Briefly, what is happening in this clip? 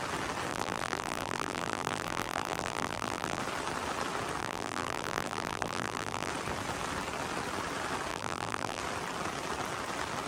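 Heavy monsoon rain falling on a fabric umbrella held overhead, a dense, even hiss that stays steady throughout.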